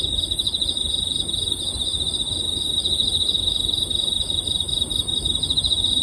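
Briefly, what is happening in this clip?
A night chorus of crickets: a steady, fast-pulsing high trill, with a fainter, higher insect buzz above it.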